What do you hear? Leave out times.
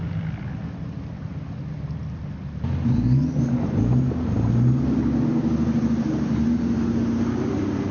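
Off-road 4x4 engines working at low speed, revving up and down as the vehicles crawl through mud.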